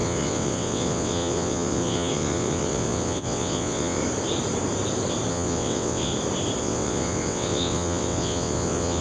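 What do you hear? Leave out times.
Steady chorus of crickets and other insects: a continuous high trill with pulsing chirps just beneath it, over a constant even hiss.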